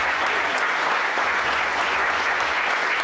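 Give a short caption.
A crowd applauding steadily and warmly.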